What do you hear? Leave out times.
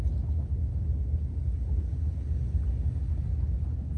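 Steady low wind rumble buffeting the microphone, with a few faint clicks.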